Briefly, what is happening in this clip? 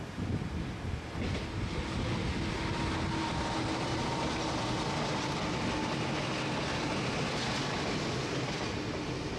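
A Meitetsu (Nagoya Railroad) electric train running on the track.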